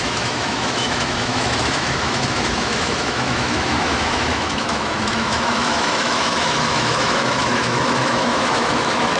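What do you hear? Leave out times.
Lionel toy train running on its track: a steady rolling noise from the electric motor and wheels on the rails, with a faint hum.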